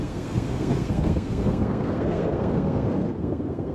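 Wind buffeting the microphone over ocean surf breaking and washing up a sandy beach. The higher hiss drops away about three seconds in.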